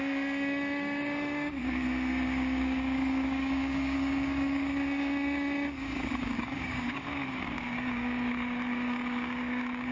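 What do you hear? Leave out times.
Formula BMW single-seater's 1.2-litre BMW motorcycle four-cylinder engine at high revs under power, heard onboard.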